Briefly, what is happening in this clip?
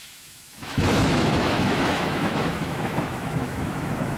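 A close thunderclap.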